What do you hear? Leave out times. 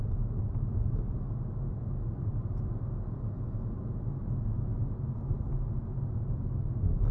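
In-cabin sound of a Fiat Panda 4x4 being driven.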